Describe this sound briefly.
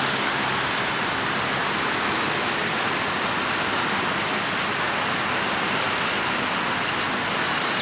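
Steady outdoor background noise: an even, unbroken hiss with no distinct calls or knocks.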